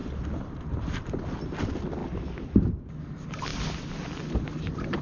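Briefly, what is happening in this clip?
Footsteps crunching on a gravel boat ramp as a plastic fishing kayak is moved down it.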